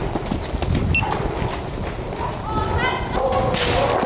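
Hounds crying and distant shouting around a farm barn, with wind rumbling on the microphone. A rising yelp comes about three seconds in, and a horse gives a short snort near the end.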